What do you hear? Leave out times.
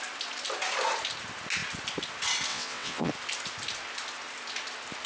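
Light rain falling: a steady hiss of rain with individual drops striking close by, and scattered louder clusters of drips.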